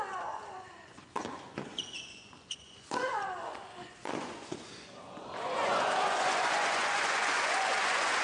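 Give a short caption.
Tennis rally on a hard court: a serve and about five more sharp racket-on-ball hits, several of them with a player's grunt.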